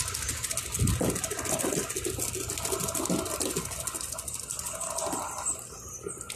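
Electrolux top-loading washing machine agitating a load of laundry, with water and clothes sloshing in the tub and a thin stream of water trickling in from the dispenser.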